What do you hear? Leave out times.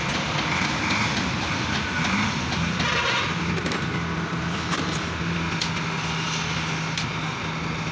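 Steady engine-like rumble in the background, with scattered metallic clicks and knocks from hand tools as a hydraulic bottle jack is unscrewed and taken apart in a steel bench vise.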